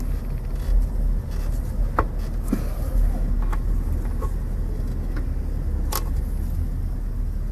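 A few light clicks and taps of hands handling hoses and fittings in a car's engine bay, over a steady low rumble.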